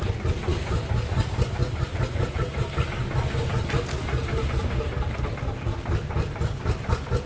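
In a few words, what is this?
tractor engine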